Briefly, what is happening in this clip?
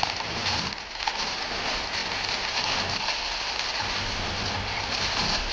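Aagaya Gangai waterfall: a steady rush of falling water, close to the plunge pool.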